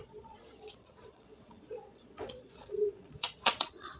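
Close-miked eating by hand: a mouthful of curry and rice being chewed, with scattered wet clicks and lip smacks, the loudest cluster of smacks a little before the end.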